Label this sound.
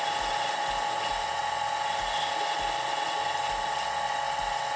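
lathe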